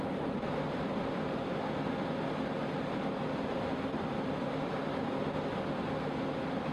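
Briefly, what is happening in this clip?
Wind tunnel fan running in a high-wind test: a steady, loud rush of air with a constant hum.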